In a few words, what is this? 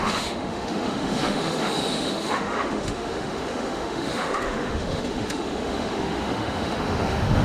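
surf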